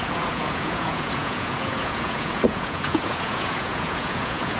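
Stream water rushing steadily, with two short sharp sounds about two and a half and three seconds in.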